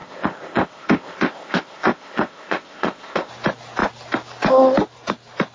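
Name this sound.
patting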